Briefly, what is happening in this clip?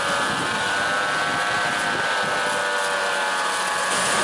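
GreenTec RC 162 rotor hedge cutter on a tractor's boom arm running as it trims a hedge: a high whine that wavers up and down in pitch over a steady rushing noise.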